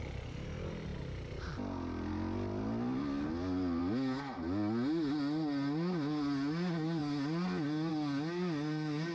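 KTM EXC 300 two-stroke dirt bike engine revving hard under load on a steep climb, its pitch rising and falling about twice a second. The engine note cuts off suddenly near the end.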